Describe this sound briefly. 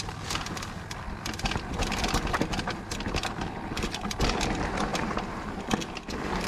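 Mountain bike ridden over a rough dirt trail: steady tyre and wind noise with many quick rattles and knocks from the bike.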